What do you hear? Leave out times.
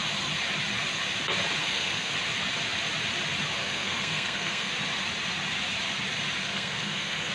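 Egg and bok choy frying in a wok with a quiet, steady sizzle.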